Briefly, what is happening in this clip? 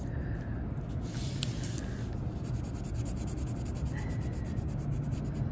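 Pencil shading on paper: the lead rubbed over the sheet in a steady run of scratchy strokes, using the side of the pencil.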